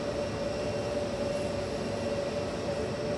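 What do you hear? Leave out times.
Jet engines of Frontier Airbus A320-family airliners taxiing close by: a steady loud rumble with a constant droning tone that holds unchanged throughout.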